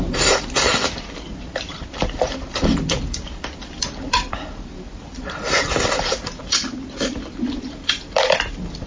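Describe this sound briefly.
Close-up eating sounds of braised fish: wet chewing, lip smacks and slurps, with many irregular sharp clicks and a couple of longer slurping stretches.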